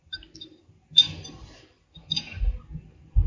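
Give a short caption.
Close-up eating and dish-handling noises.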